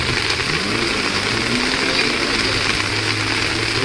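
Steady hiss of floodwater rushing and pouring through a breached bank, with a low steady hum underneath.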